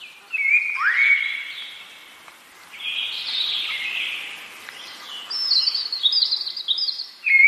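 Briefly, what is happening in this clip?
Songbirds singing and chirping, a dense run of short, varied whistled phrases and chirps from several birds.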